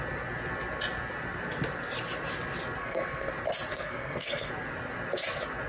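Light taps and clicks of small craft tools being set down and handled on a hard tabletop. There are two faint ticks early on, then four sharper clicks spaced about half a second to a second apart in the second half.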